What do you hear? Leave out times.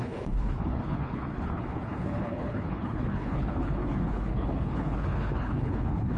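Street traffic noise.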